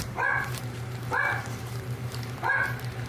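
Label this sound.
animal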